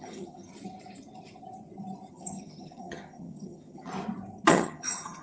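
Wooden spoon stirring freshly drained rice in a frying pan: soft scraping and wet squishing, with a sharp knock about four and a half seconds in.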